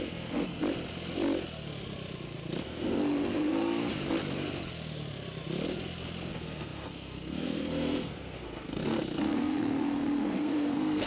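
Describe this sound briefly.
KTM 350 dirt bike engine ridden hard around a motocross track, heard close up from an onboard camera. The engine note climbs and drops again and again as the throttle is opened and rolled off.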